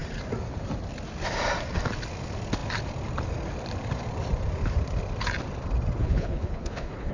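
Mountain bike riding down a dirt trail: a steady low rumble of wind and tyre noise, with scattered clicks and rattles from the bike over bumps and a couple of brief hissing scrapes.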